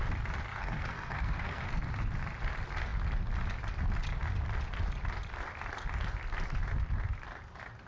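An audience applauding over a low rumble; the clapping dies down near the end.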